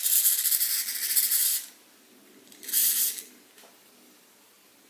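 Two hissing bursts from an aerosol spray can: a long spray of nearly two seconds, then a short one about a second later.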